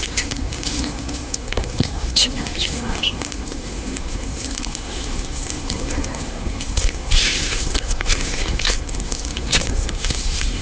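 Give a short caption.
Hands rubbed and pressed together for ASMR, giving dense irregular clicks and crackles with a few short rustling stretches.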